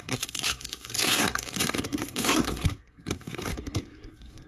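Topps Chrome baseball card pack wrapper being torn open and crinkled by hand: a dense crackling tear for about three seconds, dying away to a few faint rustles.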